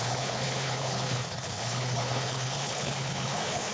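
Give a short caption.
Chevy S-10 mega mud truck's engine running hard through open exhaust stacks as it spins its V-tread paddle tires in deep mud, revving up and down.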